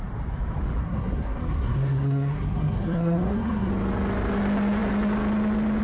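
Straight-piped 6.0L Powerstroke V8 turbo-diesel of a Ford F-250 accelerating, heard from inside the cab. The exhaust note climbs in pitch about two seconds in and then holds steady.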